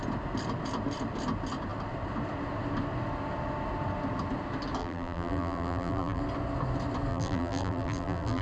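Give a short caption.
Steady industrial machinery hum with a low held tone.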